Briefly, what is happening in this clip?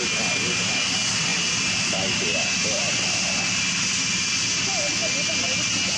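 Aermacchi MB-339's Rolls-Royce Viper turbojet whining steadily at taxi power: a loud, high whine of several close tones over a hiss, unchanging as the jet taxis by.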